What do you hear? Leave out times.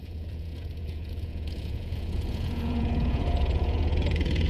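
Caterpillar 297C compact track loader's diesel engine running under load with its front hydraulic bush hog mower.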